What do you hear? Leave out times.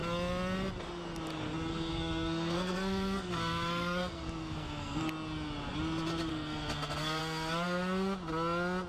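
KTM SX 125 single-cylinder two-stroke engine at high revs under load, its pitch wavering as the throttle is worked.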